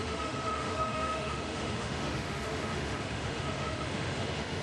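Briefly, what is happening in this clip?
Intermodal freight train's flatcars carrying truck trailers rolling past on a tight curve, a loud steady rumble of wheels on rail. Steel wheel flanges squeal against the curved rail.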